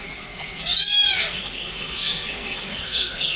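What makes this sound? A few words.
cat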